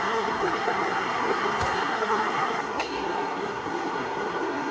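A steady rushing noise, with a knock a little under two seconds in and light glassy clinks about three seconds in.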